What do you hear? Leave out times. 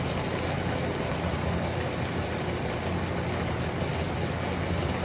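Water simmering with instant yakisoba noodles in a frying pan on an electric cooktop: a steady hiss over a low, even hum.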